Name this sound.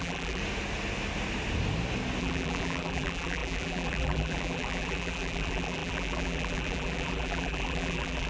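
forklift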